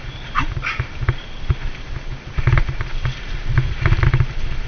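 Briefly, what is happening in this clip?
Mountain bike ridden fast over a rough dirt trail: the bike rattles and knocks over bumps and roots while wind rumbles on the helmet camera's microphone.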